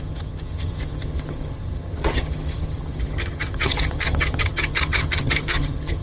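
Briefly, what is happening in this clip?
Felting needle stabbing repeatedly through wool into a foam felting pad.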